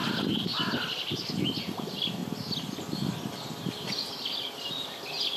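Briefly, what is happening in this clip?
Birds chirping and singing throughout.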